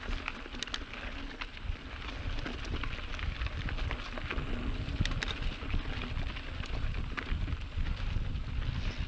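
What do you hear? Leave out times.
Mountain bike rolling along a dirt and gravel singletrack: tyres crunching over the trail surface with many small clicks and rattles from the bike, and wind buffeting the camera microphone as a low rumble.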